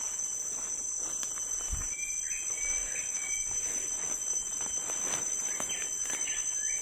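Tropical forest ambience: a steady high-pitched insect drone, with a bird giving short chirping notes about two seconds in and again in a quick series near the end, over faint scattered clicks and rustles.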